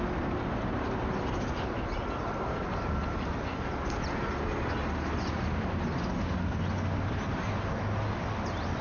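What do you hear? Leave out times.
Outdoor city background.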